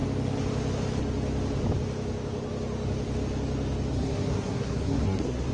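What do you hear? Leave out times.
Tour boat's engine running under way, a steady drone with a few held low tones, over the rush and splash of its churning wake.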